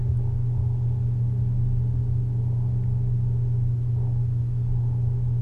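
Steady low hum of background noise, unchanging throughout, with no distinct clicks or screwdriver sounds.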